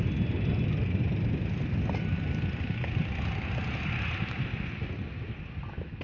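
Wind buffeting the microphone: an uneven low rumble that eases off in the last couple of seconds.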